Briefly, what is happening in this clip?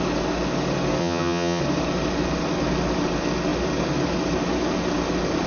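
Steady hiss with a low mechanical hum: room tone.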